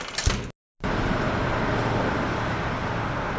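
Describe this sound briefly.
Steady road noise of a car driving.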